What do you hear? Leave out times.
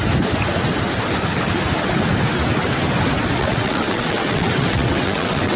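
Steady rushing of flowing river water, with wind on the microphone.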